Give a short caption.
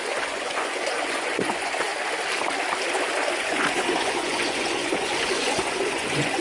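Shallow rocky stream trickling and running steadily over stones.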